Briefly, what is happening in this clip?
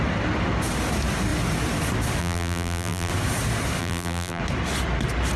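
Hands working on a golf cart seat: a few sharp clicks and two stretches of rustling hiss from tape and the mesh seat cover being handled, over a steady low outdoor rumble.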